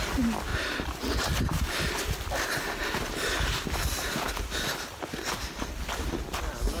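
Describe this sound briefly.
Footsteps on a snow-covered trail, a string of irregular soft scuffs close to the microphone, with a faint voice now and then.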